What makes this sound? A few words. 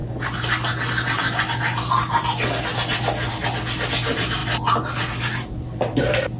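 hands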